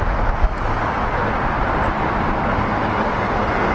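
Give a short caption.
Airbus A321neo jet airliner on final approach with its landing gear down. Its engines make a loud, steady rushing sound as it flies past low to land.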